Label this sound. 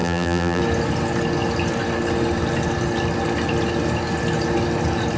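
ambient noise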